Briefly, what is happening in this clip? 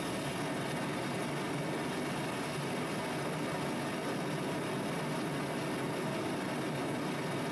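Homemade propane venturi forge burner with a welding-tip jet, firing steadily with a continuous, even noise of rushing gas and flame.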